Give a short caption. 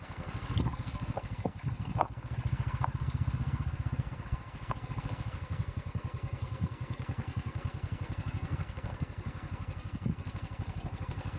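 Royal Enfield Thunderbird 350's single-cylinder engine running at low speed under a rider on a rough gravel trail, a steady low thump of firing pulses.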